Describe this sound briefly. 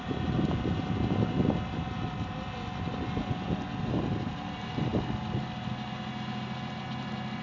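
LAV-25 light armored vehicle's diesel engine running steadily with a constant whine as it drives off the beach into the water, with gusts of wind on the microphone.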